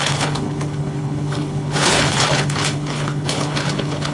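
Plastic shopping bag crinkling and rustling as a tabby kitten moves around inside it, in irregular bursts, the loudest about two seconds in.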